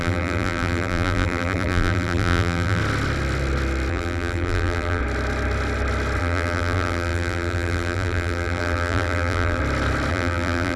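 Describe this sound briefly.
Motorcycle engine running steadily at road speed.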